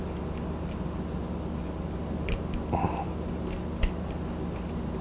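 A few light clicks from a motorcycle clutch cable and its threaded adjuster being handled and turned at the lever perch, over a steady low hum.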